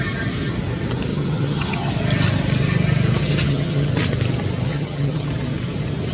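Low, steady hum of a motor vehicle's engine going by, swelling in the middle, with a few sharp clicks around the loudest part.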